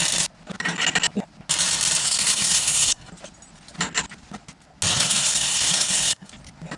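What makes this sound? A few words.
arc welder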